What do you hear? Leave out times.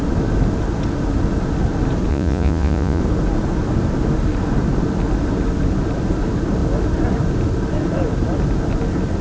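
Steady road and wind noise from a camera mounted on a moving vehicle: tyres rolling over asphalt with a constant low rumble and faint steady hum.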